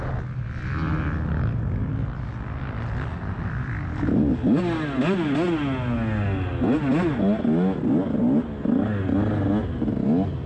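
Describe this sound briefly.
Motocross bike engine revving up and easing off over and over as it is ridden hard round a dirt track.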